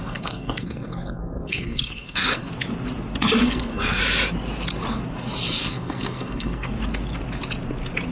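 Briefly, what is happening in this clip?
Close mouth sounds of people eating black bean noodles and fried chicken: chewing and biting.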